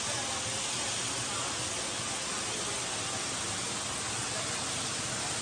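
Waterfall rushing steadily over broad rock slabs, a constant even wash of water noise.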